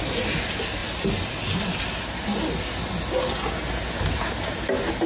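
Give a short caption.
Kitchen tap running steadily as a blender jar is rinsed under it.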